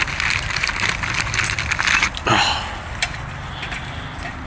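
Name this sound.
wood fire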